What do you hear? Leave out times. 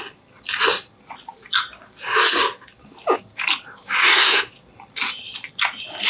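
A person eating mussels, rice and sinigang broth.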